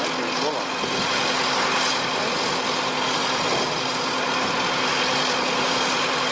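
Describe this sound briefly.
A heavy engine running steadily.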